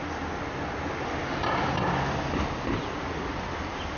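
Footsteps crunching in snow, four steps about halfway through, over a steady low background hum.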